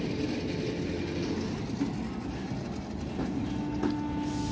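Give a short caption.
Freight train of rail tank wagons rolling past close by, wheels clattering over the rail joints.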